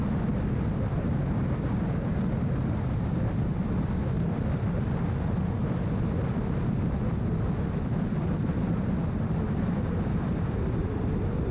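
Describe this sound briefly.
Steady wind rush and engine noise from a motorcycle ridden at highway speed.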